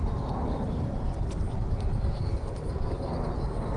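Low, uneven outdoor rumble with no clear single source, with a few faint clicks.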